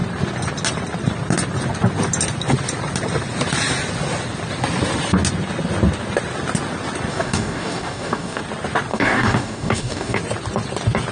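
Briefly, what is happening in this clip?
Kitchen knife chopping on a wooden cutting board.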